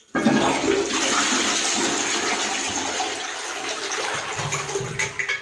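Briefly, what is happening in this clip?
Fiori Lavanda close-coupled toilet flushing.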